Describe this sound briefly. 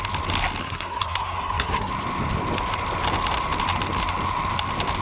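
Steady rolling noise of a cross bike being ridden on a road: low tyre and wind rumble with a steady high tone throughout.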